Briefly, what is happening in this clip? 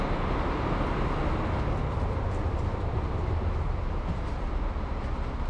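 Coach bus engine idling, a steady low rumble.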